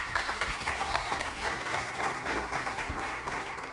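Audience applauding, a dense clatter of many hands clapping that starts at once and keeps up steadily.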